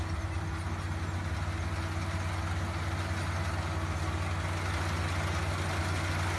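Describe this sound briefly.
Small rice combine harvester's diesel engine running steadily under load while it cuts standing paddy.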